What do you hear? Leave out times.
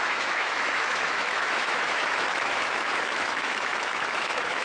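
Audience applauding steadily and unbroken.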